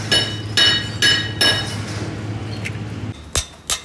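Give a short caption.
Hammer blows on metal.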